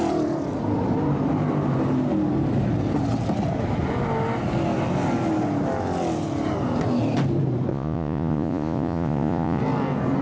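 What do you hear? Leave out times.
A field of super saloon speedway cars racing on a dirt oval, several V8 engines overlapping and rising and falling in pitch as they rev through the turns and down the straights, loud and continuous.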